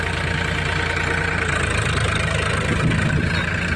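Powertrac Euro tractor's diesel engine running steadily as it pulls a spring-tine cultivator through loose dumped soil to level it.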